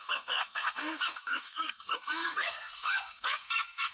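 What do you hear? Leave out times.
A man laughing hysterically and wheezing while breathing laughing gas (nitrous oxide) through a mask.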